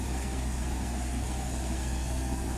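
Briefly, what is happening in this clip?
Standing diesel passenger train idling: a steady low engine hum that does not change.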